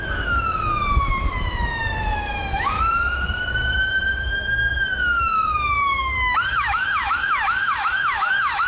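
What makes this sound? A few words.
ambulance siren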